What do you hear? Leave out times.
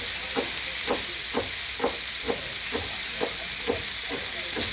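A chef's knife chopping a red onion on a wooden cutting board.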